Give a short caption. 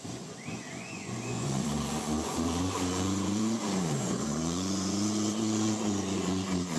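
Mahindra Thar off-road 4x4 engine revving hard, its pitch climbing and falling in long sweeps.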